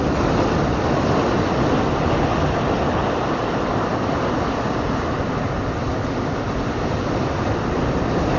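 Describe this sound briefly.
Sea waves breaking over and surging between rocks on a rocky shore.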